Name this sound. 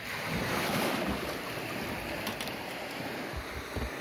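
ocean waves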